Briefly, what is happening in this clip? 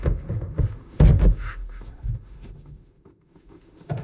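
Several knocks and clatters as the kitchen sink's drain pipe is handled.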